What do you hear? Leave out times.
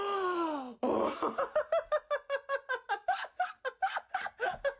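A young man gives two long, drawn-out cries.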